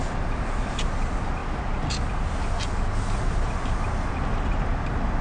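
Steady road and engine rumble inside the cabin of a moving car, with a few faint clicks between a half and two and a half seconds in.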